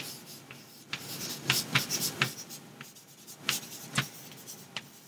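Chalk writing on a chalkboard: faint clusters of short, scratchy strokes and taps, with a brief pause between words.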